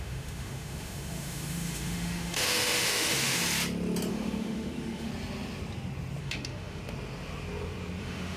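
Coolant gushing from a scooter engine's drain into a plastic tub with a loud hiss for a little over a second, about two and a half seconds in; later, used engine oil runs in a thin stream into a container. A steady low hum runs underneath, with two light clicks near the end.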